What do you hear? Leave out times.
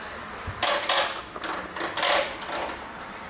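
Finger belt sander with a 120-grit belt touching the TIG-welded wrought iron leaf in short passes.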